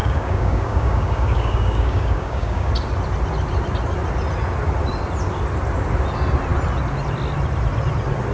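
Low, uneven wind rumble on the microphone, with a few short, faint bird calls scattered through it.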